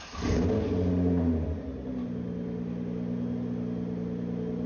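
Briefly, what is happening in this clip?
2014 Nissan GT-R twin-turbo V6 through an HKS Legamax titanium cat-back exhaust with catless downpipes. It opens with the car passing and fading away.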